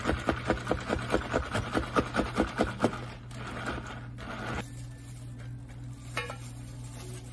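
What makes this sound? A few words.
stirring ice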